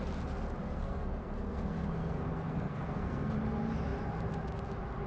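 Steady low rumble of road traffic, with the faint hum of vehicle engines running through it.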